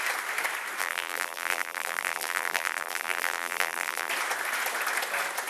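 A crowd applauding, many hands clapping in a steady, dense patter.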